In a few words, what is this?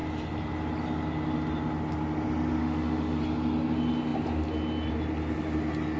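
engine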